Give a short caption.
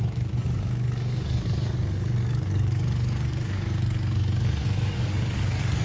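Motorized outrigger boat (bangka) engine running steadily as the boat passes close by, a loud low drone.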